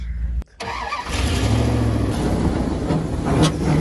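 A pickup truck engine running, heard under a rough, even wash of noise, with one short sharp tick about three and a half seconds in.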